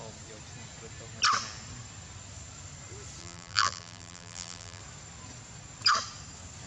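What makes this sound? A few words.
monkey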